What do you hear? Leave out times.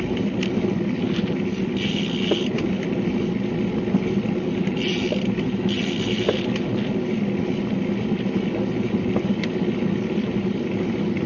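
Steady wind and rolling noise picked up by an action camera on a road bike moving at about 22 to 30 km/h: a constant low rumble from the tyres on asphalt and air over the microphone, with a few short bursts of higher hiss.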